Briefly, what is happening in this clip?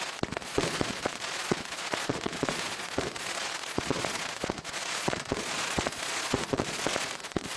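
Fireworks going off. A few separate bangs come first.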